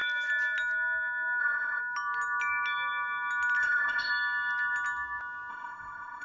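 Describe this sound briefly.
Hanging metal tube wind chime ringing in the breeze: its tubes strike again and again, and their long, clear tones overlap into a steady shimmer.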